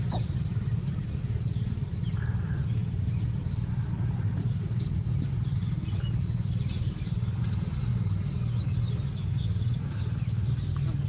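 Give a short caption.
Steady low hum of background noise, with faint high chirps scattered through it and a few soft clicks.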